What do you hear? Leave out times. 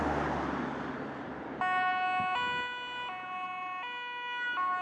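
Sirens of Dutch Mercedes-Benz ambulances on an urgent run, mostly the two-tone horn alternating between a high and a low pitch.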